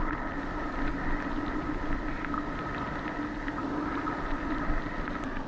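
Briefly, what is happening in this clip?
Skis running fast through fresh powder on a downhill run, with wind rushing over the camera microphone in a steady roar. A few faint tones drift slowly in pitch through the rush.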